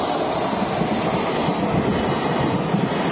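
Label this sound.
freight train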